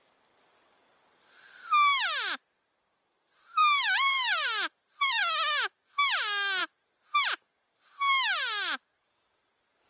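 Cow elk call blown six times in a row, loud and close, imitating a cow elk's mew: each call is a whine that slides steeply down in pitch, lasting about a second; the fifth is a short chirp.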